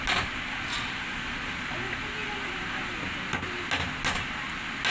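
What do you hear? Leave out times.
Hammer driving a nail into a wooden board.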